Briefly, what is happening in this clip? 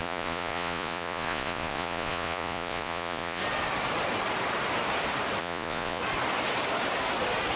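Small ocean waves breaking and washing up onto a sandy beach.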